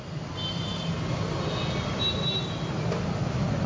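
A loud, steady rumbling noise that swells slightly and cuts off suddenly, with faint high-pitched tones in the middle.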